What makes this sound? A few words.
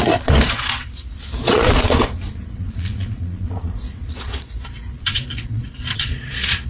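engine parts handling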